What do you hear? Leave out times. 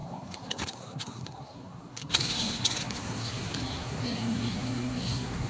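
Outdoor background with a steady low rumble.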